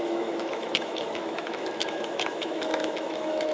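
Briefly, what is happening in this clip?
Scattered light clicks and taps from small items being handled and set down, over faint steady tones.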